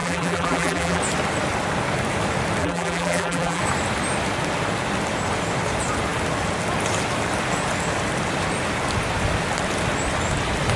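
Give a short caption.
Steady outdoor background hiss with scattered light ticks and a few faint, short high chirps.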